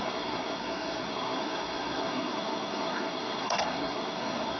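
A computer mouse double-clicking once, about three and a half seconds in, over a steady faint hiss.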